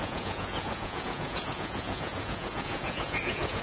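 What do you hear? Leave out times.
Cicada singing: a loud, steady, high-pitched buzz made of rapid, evenly repeating pulses.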